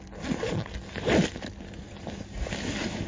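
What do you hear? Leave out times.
Rustling and handling of fabric and a backpack close to the microphone, as cloth is pulled out of the bag, with irregular swells and a few sharper knocks.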